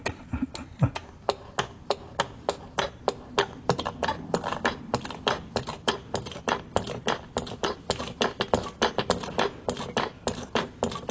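Rapid, irregular clicking, about three to five clicks a second, from hand-pumping gear oil through a plastic tube into a transfer case fill hole. The clicking stops shortly before the end, once the case is full and oil runs out of the fill hole.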